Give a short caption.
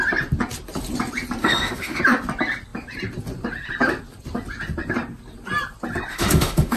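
A flock of young ducks giving short, high calls over and over, many in quick succession.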